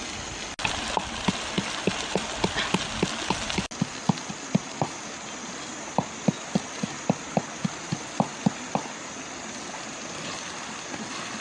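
Pestle pounding in a small clay mortar: a run of sharp knocks, about three a second, that stops near nine seconds in. A steady hiss of stream water runs underneath.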